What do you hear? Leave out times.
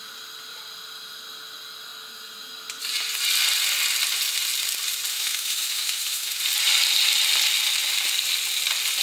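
Pieces of herb-marinated rabbit sizzling and crackling in hot oil as they are laid on a stovetop grill pan.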